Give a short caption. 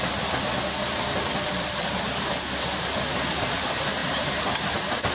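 Steady machine noise from an automatic wire ferrule assembly machine running: an even hiss over a low hum, with no single knocks standing out.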